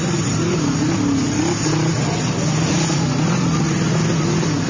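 Drag bike engines revving hard and continuously, a loud, steady sound with a wavering pitch.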